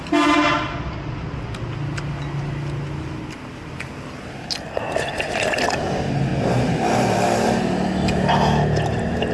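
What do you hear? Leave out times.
Street traffic.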